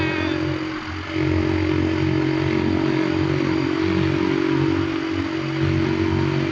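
Motorcycle engine running steadily while riding, with air rushing past the microphone. The engine sound dips briefly about a second in.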